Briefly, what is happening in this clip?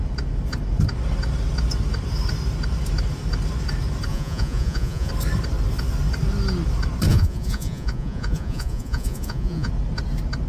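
Idling truck engine heard inside the cab.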